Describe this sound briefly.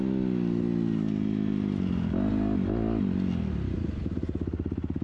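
Motocross bike engine heard close up from onboard.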